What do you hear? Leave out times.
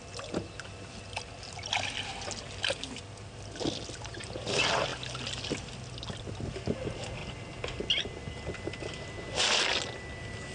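African elephants drinking at a waterhole.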